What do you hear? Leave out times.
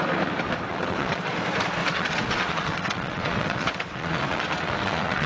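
10¼-inch gauge miniature railway locomotive and train running steadily along the track, heard from on board: a continuous running noise with a steady low hum and a fast clatter of wheels on rail joints.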